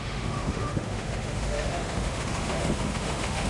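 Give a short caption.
Antique and classic car engines running as the cars roll slowly past at close range.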